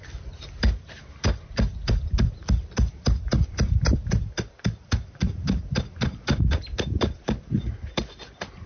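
Edge of a clay brick tapped repeatedly into a bed of crushed gravel, tamping and levelling it: a quick run of knocks, about three to four a second, starting about a second in.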